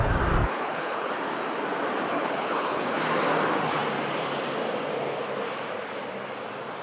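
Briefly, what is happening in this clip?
Road traffic on a multi-lane road.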